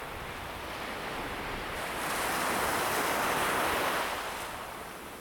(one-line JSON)
{"title": "Checheng Township, Pingtung County - at the beach", "date": "2018-04-02 17:21:00", "description": "at the beach, Sound of the waves\nZoom H2n MS+XY", "latitude": "22.07", "longitude": "120.71", "altitude": "1", "timezone": "Asia/Taipei"}